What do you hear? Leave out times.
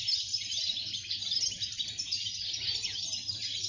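Caged European goldfinches singing: a continuous, fast, tinkling twitter of high notes with no pauses.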